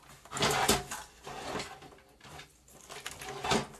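Handling noise of a PC power supply and its cables being pushed into place inside a computer case: irregular scrapes and knocks, loudest about a second in and again near the end.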